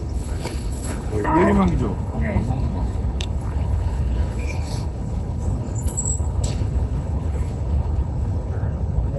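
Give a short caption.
An iron striking a golf ball on a chip shot.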